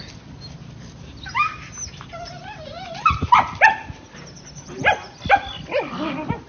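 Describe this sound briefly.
Dogs at play, wrestling with each other.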